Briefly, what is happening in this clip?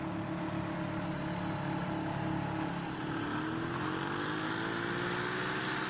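Ultralight aircraft engine and propeller running under power.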